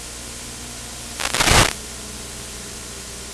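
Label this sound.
static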